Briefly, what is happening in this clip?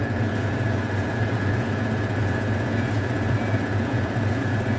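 Steady mechanical hum: a low drone with a thin high whine above it.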